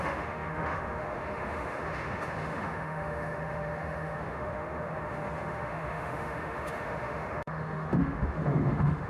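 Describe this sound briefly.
Kobelco SK350 excavator's diesel engine running steadily under load while it demolishes a structure.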